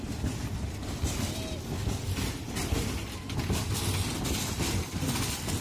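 Frog-car spinning ride running, heard from aboard. Its cars roll and rattle around the circular track with a loud, unsteady rumbling noise.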